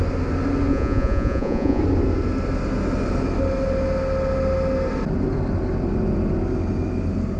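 New Holland skid steer loader's diesel engine running steadily, heard from the operator's seat as it carries a pallet of seed bags on its forks. A single steady whine rises above the engine for about a second and a half near the middle.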